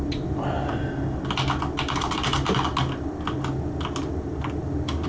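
Typing on a computer keyboard: a quick run of key clicks about a second in, then a shorter run near the end.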